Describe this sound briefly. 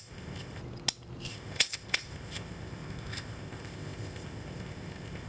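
Hand PVC pipe cutter snipping through the rubber of a halved tennis ball: a series of sharp, irregularly spaced clicks and snaps from the cutter's jaws and ratchet. A steady low hum runs underneath.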